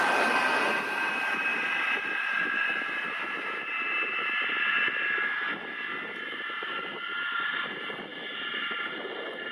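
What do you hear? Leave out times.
Avro Vulcan B.2's Rolls-Royce Olympus turbojets running on the ground: a steady high whine over a roar.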